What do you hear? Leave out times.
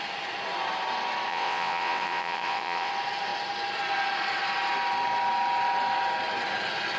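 Model diesel locomotives running on the layout: a steady motor whir and hiss.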